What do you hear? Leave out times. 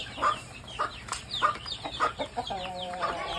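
A flock of chickens, including a rooster, hens and chicks, clucking and calling busily while being fed.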